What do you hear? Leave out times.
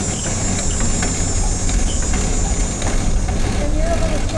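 A vehicle engine running steadily at low speed.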